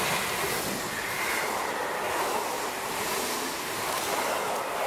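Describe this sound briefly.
A coupled pair of NSB Class 69 electric multiple units approaching and passing close along the platform.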